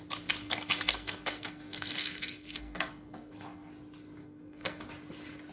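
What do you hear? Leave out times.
Kiwi electric hand mixer running as it beats flour into cake batter in a bowl.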